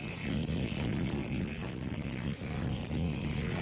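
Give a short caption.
Small tabletop ultrasonic cleaner running with water in its tank: a steady electrical buzz with hiss from the cavitating water.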